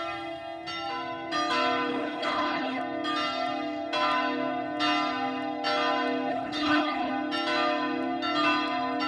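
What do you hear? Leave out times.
Church bells ringing out at the close of a service, struck again and again at an even pace, their tones overlapping and ringing on.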